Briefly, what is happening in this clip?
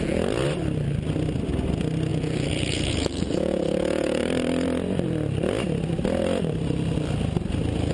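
Dirt bike engine revving up and falling back over and over as the rider works the throttle and gears around a motocross track, heard from the rider's helmet camera with a steady rush of wind and scattered knocks.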